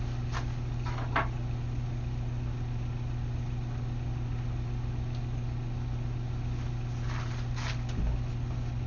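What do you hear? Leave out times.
A steady low hum, with a few faint, short clicks scattered through it.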